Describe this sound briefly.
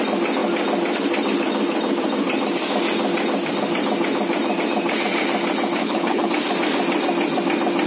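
ZX450 flat-material chopping machine running: a loud, steady mechanical noise with a constant low hum and a dense, fast rattle.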